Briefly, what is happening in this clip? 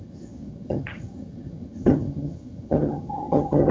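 A pool shot on a Valley bar table.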